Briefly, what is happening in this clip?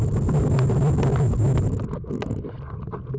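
A diver's breathing heard underwater.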